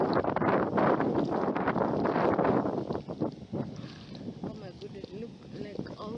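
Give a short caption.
Sea water surging and washing over the shore at low tide, with wind on the microphone.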